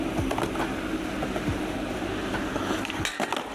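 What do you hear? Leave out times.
Skateboard wheels rolling on concrete with a steady rumble, broken by a few clacks.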